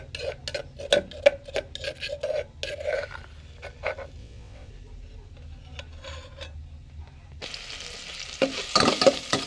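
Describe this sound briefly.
Metal ladle scraping and clinking against a frying pan as food is stir-fried.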